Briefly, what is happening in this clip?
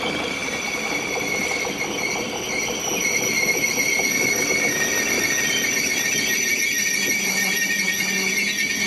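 Regional passenger train braking into a station: a steady, shrill brake squeal made of several high tones, growing louder as the train draws alongside.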